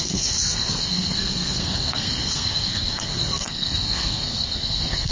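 Insects chirring in the vegetation, a steady high-pitched drone, with a few sharp clicks, the loudest a little under three and a half seconds in.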